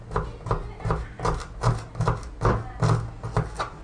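Kitchen knife slicing shallots on a wooden cutting board: a run of quick knife strokes knocking on the board, about three a second, that stop shortly before the end.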